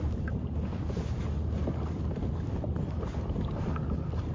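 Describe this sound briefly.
Wind buffeting the microphone over water moving against the hull of a Hobie Pro Angler 12 kayak under way, with scattered light clicks.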